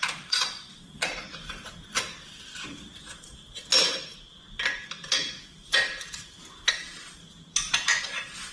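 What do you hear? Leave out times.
Ratchet wrench clicking and metal tools clinking against bolts, in irregular short runs, as exhaust manifold bolts are loosened.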